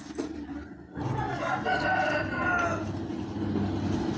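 One long animal call, beginning about a second in and lasting about two seconds, over a low steady hum that comes in at the same time.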